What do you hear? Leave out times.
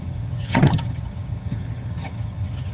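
8-week-old Ragamuffin kitten lapping water from a ceramic bowl.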